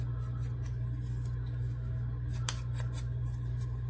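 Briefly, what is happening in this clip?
A mini ink blending tool dabbed and rubbed against the edge of a small piece of paper: an irregular run of soft taps and scuffs, with a steady low hum underneath.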